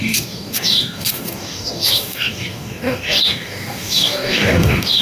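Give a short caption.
Birds chirping over and over in short, high chirps, with scattered clicks and a few soft low thumps.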